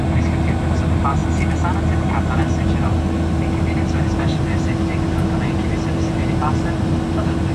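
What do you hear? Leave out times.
Cabin noise of a Boeing 737-800 in flight, heard from a window seat over the wing: the CFM56 turbofans give a steady low drone with a constant hum above it.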